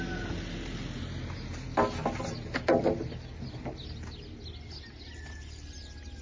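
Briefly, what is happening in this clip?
A rooster crowing several times in the distance, each crow a short call that rises and falls in pitch.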